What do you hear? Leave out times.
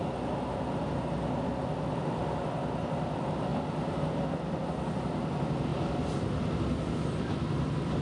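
Cabin sound of a KiHa 125 diesel railcar under way: the diesel engine's steady drone mixed with the running noise of the wheels on the rails.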